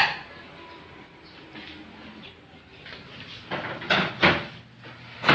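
Handling noises on a top-load washing machine: a sharp click just after the start, then a cluster of knocks and clatters about three and a half seconds in and again near the end. A faint steady low hum comes in under them.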